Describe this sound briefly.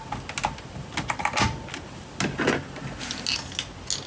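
Scattered light plastic clicks and taps from a Dell Inspiron N5110 laptop being handled on a hard table.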